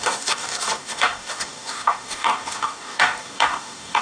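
A hand screwdriver turning a small screw down into a brass standoff, with sharp metallic clicks at irregular spacing, a few each second, as the tip works the screw head.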